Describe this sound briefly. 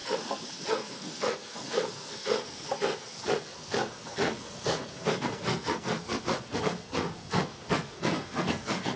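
Two steam locomotives working a train past at close range: L&YR 0-6-0 No. 52322 leading and LMS 'Crab' 2-6-0 No. 13065 behind, both blasting out sharp exhaust beats that come faster and faster.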